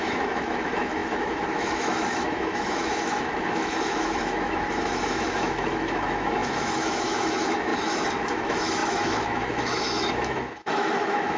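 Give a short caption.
Hand-held scraping tool cutting a small piece of wood spinning on a lathe: a steady rasping over the lathe's running hum.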